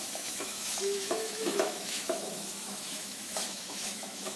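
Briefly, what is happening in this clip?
Wooden spatula stirring and scraping peas and mashed potato in a black kadai, with irregular taps and scrapes against the pan over a steady light sizzle of frying.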